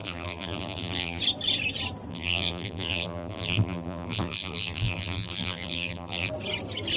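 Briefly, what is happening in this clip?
Caged budgerigars chattering and squawking: many short, sharp, high calls in quick runs, with brief lulls between them.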